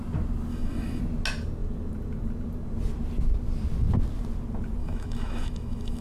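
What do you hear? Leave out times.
Tableware being handled during a meal.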